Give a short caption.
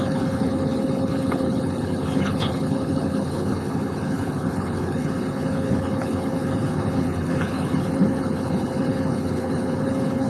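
Diesel engines of a Hyundai crawler excavator and a dump truck running steadily at a loading site.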